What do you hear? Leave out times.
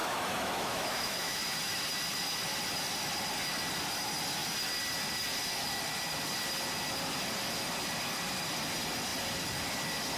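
Steady loud jet engine noise from F/A-18 jets on a carrier flight deck.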